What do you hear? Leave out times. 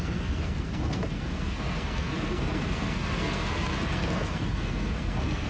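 Inside a moving car in heavy rain: rain hitting the car and the tyres running through deep floodwater on the road, a loud steady low rumble with a hiss of water over it.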